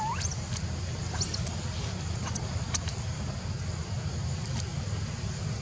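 Outdoor ambience with a steady low rumble and a few short, high squeaks and chirps; the clearest squeak, right at the start, sweeps sharply upward.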